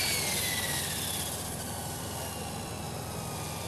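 Radio-controlled model helicopter landing: its high rotor-and-motor whine drops in pitch and fades over the first second or two as it settles on the grass.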